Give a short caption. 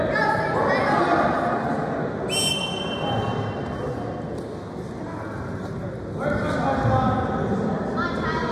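Voices shouting in a large, echoing gym.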